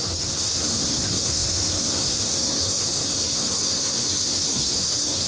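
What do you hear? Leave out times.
A cicada chorus droning steadily at a high pitch.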